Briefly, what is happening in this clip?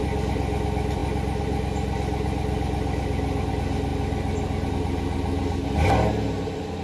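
2019 Chevrolet Silverado's 5.3-litre V8 idling steadily through a Black Widow Venom 250 aftermarket exhaust after a cold start.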